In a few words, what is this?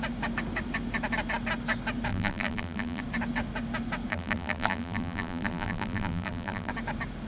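bird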